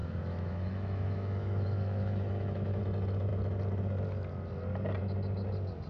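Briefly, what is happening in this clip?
An engine running with a steady low hum and a few overtones.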